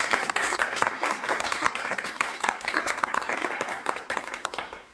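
Audience applauding, a dense patter of many hands clapping that tails off and stops near the end.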